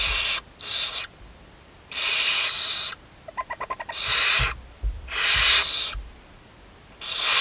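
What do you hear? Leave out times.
Barn owl nestlings' hissing begging calls.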